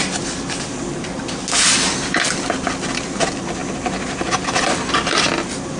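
Drink-mix packet rustling and crinkling as spiced cider powder is shaken out of it into a glass of water, with a few short sharp clicks.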